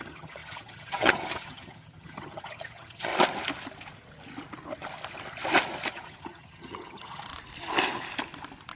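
Muddy water bailed out with a plastic bucket and thrown over a mud bank, splashing down about every two seconds, five times in all.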